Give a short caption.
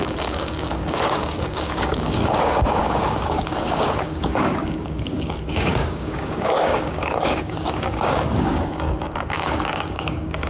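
Plastic wrapping on a jelly bean box crinkling as it is pulled open and handled, in irregular rustles and crackles.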